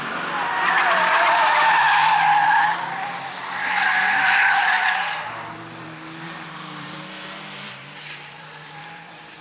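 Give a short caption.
Skoda Fabia driven hard around a circuit, its engine running steadily under load, with two long bouts of tyre squeal as it slides through corners.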